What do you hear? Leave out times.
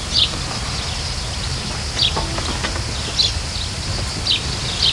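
Small birds chirping outdoors.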